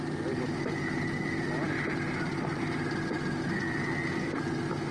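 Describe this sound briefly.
Lo-fi parade band under a steady low hum.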